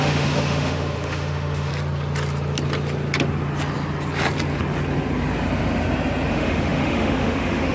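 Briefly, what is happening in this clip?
Fiat Cinquecento engine idling steadily, warmed up to operating temperature.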